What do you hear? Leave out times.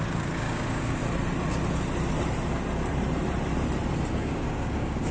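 Auto-rickshaw engine and road noise, heard from inside the open cabin while riding through traffic.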